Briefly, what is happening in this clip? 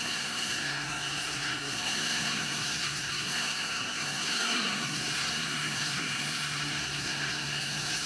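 Jet ski engine running at speed.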